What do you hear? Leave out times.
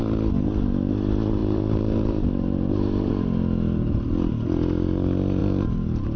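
Kayo pit bike's YX 140cc four-stroke single-cylinder engine running under way, heard from on board.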